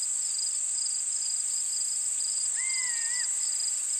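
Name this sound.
insects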